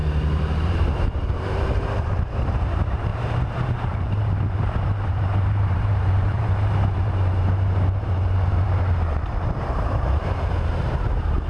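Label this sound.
motorcycle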